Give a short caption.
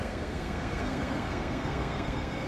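A train running through a station: a steady low rumble of the rail cars, with faint high-pitched squeal tones that come and go.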